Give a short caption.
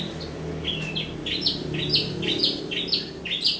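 Caged green leafbird (cucak hijau) singing: a long, lively run of quick, varied chirps and whistled notes, with short pauses between phrases.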